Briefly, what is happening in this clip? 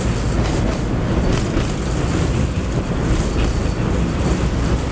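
Tram running along street track, heard from on board: a steady low rumble of steel wheels on the rails with frequent clicks and knocks from the track.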